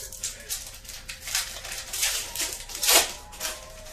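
Foil wrapper of a football trading-card pack crinkling and tearing as it is ripped open by hand, in a string of short crackles with the loudest rip a little over two and a half seconds in.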